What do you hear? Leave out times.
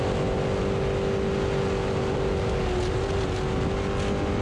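Racing jet boat's engine running hard at a steady high pitch, heard from on board, over a steady rushing noise.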